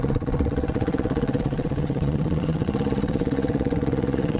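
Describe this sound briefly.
Dirt bike engine running under way.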